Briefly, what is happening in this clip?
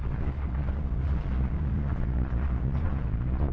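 Heavy wind buffeting on a helmet-mounted camera microphone while riding fast down a dirt forest singletrack, mixed with the rumble and rattle of the ride over bumps and roots.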